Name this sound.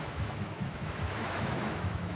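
ocean waves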